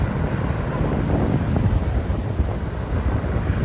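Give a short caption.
Strong wind buffeting the microphone in uneven gusts, over the wash of choppy sea water.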